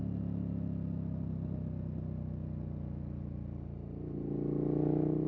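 KTM 1290 Super Adventure S V-twin running through a Wings aftermarket exhaust at part throttle, then opened up about four seconds in, growing louder for a moment before settling.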